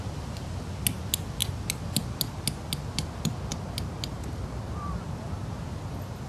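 A quick run of about a dozen light, sharp clicks, roughly four a second and fading, from the camper's hands working the corner fittings of an ultralight tarp. A steady low wind rumble runs underneath.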